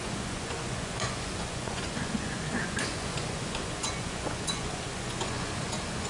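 Metal teaspoon faintly clinking and ticking against a drinking glass while stirring sugar into cold water. The sharp ticks come at irregular intervals, about six of them, over a low steady hum.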